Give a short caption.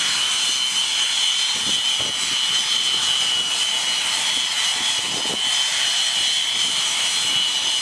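The two Rolls-Royce Avon turbojets of an English Electric Canberra running at taxi power: a loud, steady, high-pitched turbine whine over a broad rush of jet noise.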